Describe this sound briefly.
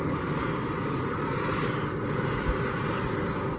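Wind buffeting the microphone in open desert: a steady low rumble that flutters unevenly.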